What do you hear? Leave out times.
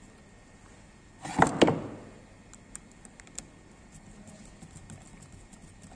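Handling noise as the wires are screwed into a Schuko plug's terminals.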